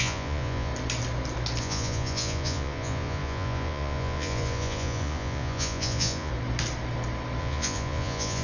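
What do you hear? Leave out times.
Irregular bursts of computer keyboard typing, short clicks in quick clusters, over a steady low electrical hum.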